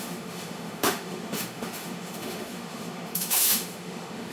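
Cardboard being handled: a light tap about a second in, then a short rustling scrape about three and a half seconds in.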